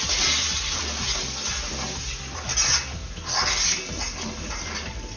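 Vinegar hitting hot chilli masala and oil in an iron wok, sizzling and hissing, while a spoon stirs and scrapes the pan. The sizzle is loudest at first and dies down, with a couple of louder scrapes about two and a half seconds in.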